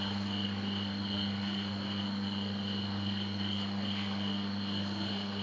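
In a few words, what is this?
cricket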